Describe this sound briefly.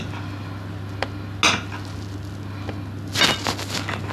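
A hand mixing and kneading flour into soft, wet yeast dough in a bowl: soft squishing with scattered knocks against the bowl.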